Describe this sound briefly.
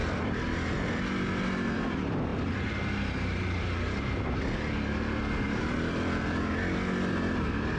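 Can-Am Renegade ATV's V-twin engine running steadily under way, its pitch rising and falling with the throttle.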